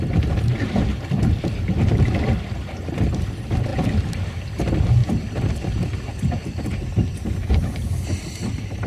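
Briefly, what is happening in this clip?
Low, unevenly pulsing wind and water noise aboard a small boat on open water, with scattered small clicks of handling.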